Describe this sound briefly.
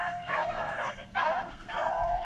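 A pack of rabbit hounds baying in chorus while running a rabbit's track.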